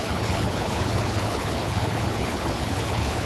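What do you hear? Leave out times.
Steady rushing of river water running over a small rocky cascade.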